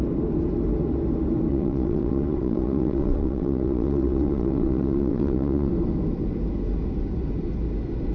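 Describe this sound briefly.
Steady low rumble of a Boeing 737-800's CFM56 engines and airframe heard inside the passenger cabin, with a few light clicks.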